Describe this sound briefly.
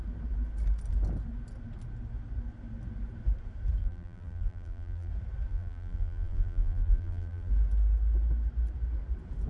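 Cabin noise of a moving car: a steady low rumble of tyres and engine, with scattered light rattles and clicks throughout.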